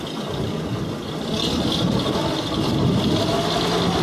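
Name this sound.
truck engine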